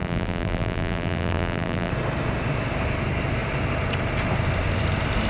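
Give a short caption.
Steady low engine rumble under a constant hiss, with a few faint high chirps.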